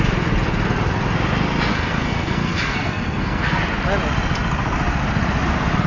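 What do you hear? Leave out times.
Roadside street noise: a steady low rumble of traffic and motorcycles.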